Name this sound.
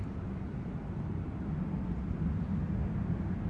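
jet engine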